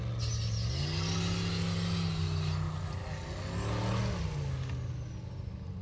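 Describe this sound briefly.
Formula Offroad buggy's turbocharged engine revving hard and backing off again and again under load on steep dirt climbs. A high turbo whistle rises and falls with the revs.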